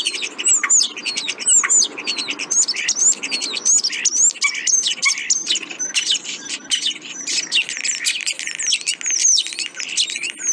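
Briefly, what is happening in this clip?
Starlings calling: a dense, continuous run of rapid high chirps, clicks and whistled sweeping notes.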